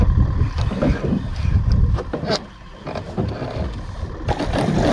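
Wind buffeting the microphone on an open fishing boat, with a few light clicks as a spinning rod and reel are handled close by, and a brief rush of noise near the end.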